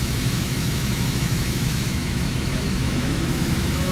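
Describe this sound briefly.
CNC lathe turning a metal workpiece with a carbide insert: a steady machining noise.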